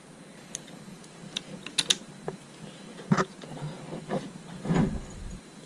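Light clicks and taps of small metal parts as an aluminium brake lever and its spacer are handled and fitted at the handlebar lever perch. There is a quick run of clicks about two seconds in, then a few louder knocks around three and a half and four and a half seconds in.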